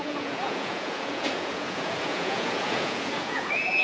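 Outdoor crowd ambience: a steady rushing noise with scattered voices of people talking. Near the end a high, held note starts and bends down as it stops.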